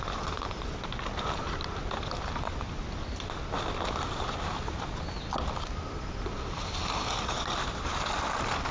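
Footsteps through dry leaf litter on a rainforest floor, with leaves crackling, twigs snapping and undergrowth brushing past. There is one louder crack a little past halfway, and the rustling grows thicker near the end.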